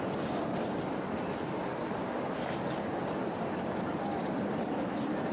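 Outdoor background ambience: a steady hum of distant city traffic with small birds chirping briefly every second or so.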